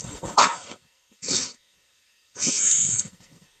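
A girl's stifled, breathy giggles close to a computer microphone: three short puffs of breath, the last and longest a little under a second in.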